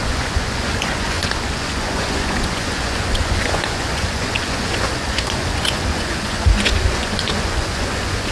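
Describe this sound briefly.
Several cats crunching dry kibble.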